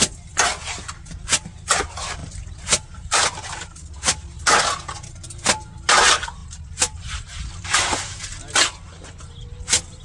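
Irregular taps, knocks and short scrapes of hand tools at plumbing and cement work, somewhat under two a second, with a longer scrape about six seconds in as the loudest. A low steady hum runs underneath.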